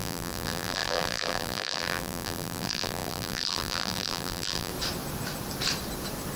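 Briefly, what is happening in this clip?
Red fox eating from a bowl.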